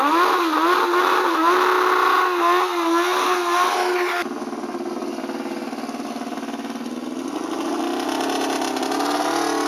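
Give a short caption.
Drag race car's engine idling and revving repeatedly while being prepared for a run.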